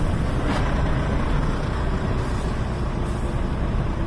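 Heavy truck's diesel engine running steadily while the truck is driven, heard from inside the cab as a low rumble.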